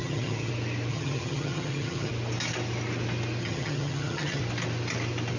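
Light metal clinks and taps, a handful at irregular intervals starting about two and a half seconds in, from coil-over springs and shock retainer hardware being handled on a rear shock. A steady low hum runs underneath.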